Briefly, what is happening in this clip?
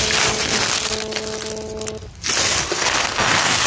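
Dry fallen leaves and litter crunching and crackling in irregular bursts under footsteps and a hand brushing through them.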